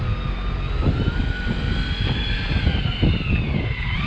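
Electric deep-drop fishing reel's motor whining as it winches line up from a deep drop, its pitch wavering with the load and dipping then climbing again near the end, over a low rumbling noise.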